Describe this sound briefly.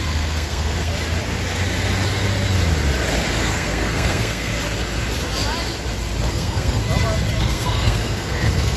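Outdoor ambience of a seaside promenade: faint, indistinct voices of people nearby over a steady background.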